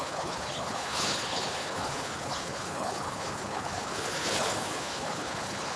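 Steady outdoor background noise with two brief soft hissing swells, one about a second in and one about four seconds in, and a few faint short chirps.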